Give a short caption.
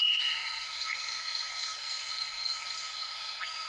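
Tropical forest in the daytime.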